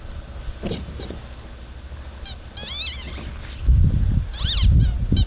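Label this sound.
squeaky toy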